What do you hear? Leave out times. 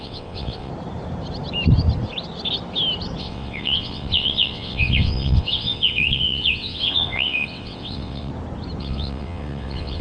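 Common merganser (goosander) ducklings peeping: a dense chatter of short, high chirps in quick clusters with brief pauses.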